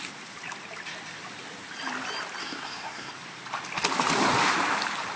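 A child jumping and flipping into a swimming pool: a splash about four seconds in as he hits the water, the churning water dying away over a second or so.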